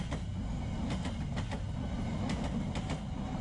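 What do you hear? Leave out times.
Passenger train passing close by at a level crossing: a heavy rumble.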